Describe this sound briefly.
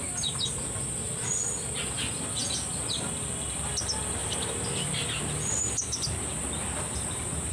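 Caged sogon (brown-throated sunbird) calling in short, high chirps scattered throughout.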